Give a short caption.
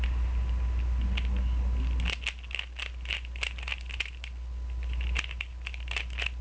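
A Rubik's Cube being turned fast during a speedsolve: quick runs of plastic clicks and clacks as the layers snap round, broken by short pauses between runs.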